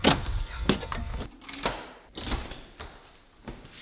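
A door being opened and gone through: a few sharp clicks and knocks from the lock, handle and latch, spread over the first two and a half seconds. A low rumble underneath drops away about one and a half seconds in.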